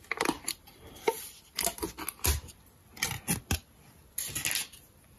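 Plastic packaging being handled: a string of short, sharp crinkles and snaps with quiet gaps between them, the loudest about two and a half seconds in.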